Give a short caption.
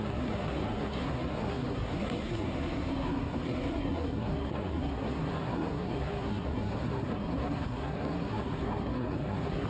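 Dual-sport dirt bike engine running under way at speed, its pitch shifting a little with the throttle, mixed with heavy wind noise on the camera microphone.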